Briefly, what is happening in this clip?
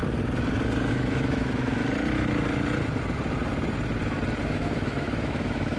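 Husqvarna SMR 510 supermoto's single-cylinder engine running at low speed in traffic.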